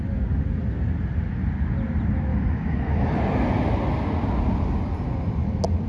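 Outdoor street ambience: wind rumbling on the phone's microphone, with a car passing that swells up and fades away about halfway through, and a single brief sharp click near the end.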